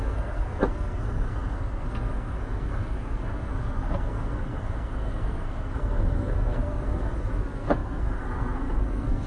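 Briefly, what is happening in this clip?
Car cabin noise while driving: a steady low rumble of engine and tyres on the road.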